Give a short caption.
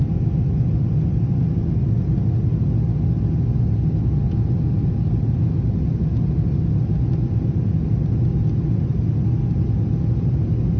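Jet airliner cabin noise in flight: the engines and the rushing air make a loud, steady low rumble, with faint steady hums that come and go.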